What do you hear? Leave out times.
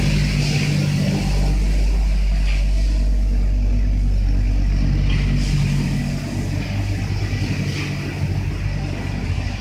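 Frying production line machinery running.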